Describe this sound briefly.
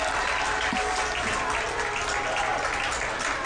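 Field ambience at a soccer game: distant players' voices and shouts over a steady low hum.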